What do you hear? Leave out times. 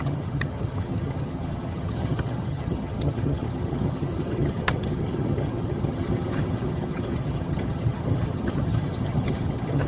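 Small open cooking fire crackling under a portable grill while a whole stuffed salmon cooks over it in a hinged wire grill basket.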